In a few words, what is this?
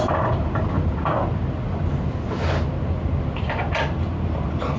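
coffee machine parts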